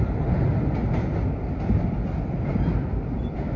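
1930s R1/9 subway cars running along the track: a steady heavy rumble of motors and wheels with clickety-clack from the rails.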